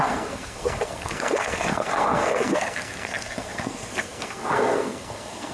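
A hooked walleye splashing at the surface as it is reeled in to the bank and landed by hand, with irregular knocks and swishes. The fullest splashing comes between about a half and two and a half seconds in, with another burst near the end.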